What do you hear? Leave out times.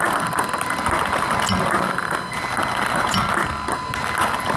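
Table tennis balls clicking in rapid, irregular succession: a ball machine feeding serves, balls bouncing on the table and struck back with a paddle. A faint steady whine sits underneath.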